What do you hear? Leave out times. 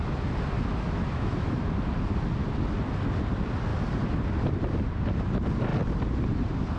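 Wind rushing over the microphone of an electric scooter in motion, with road and traffic noise.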